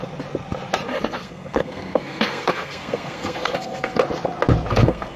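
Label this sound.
camera handling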